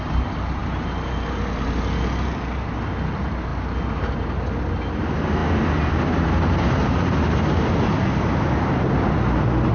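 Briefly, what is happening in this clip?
Road traffic: cars and trucks passing on a busy road, with a low engine hum that swells and fades as vehicles go by.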